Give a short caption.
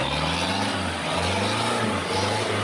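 Off-road 4x4 engine revved up and down over and over under load as the vehicle claws up a steep, muddy slope.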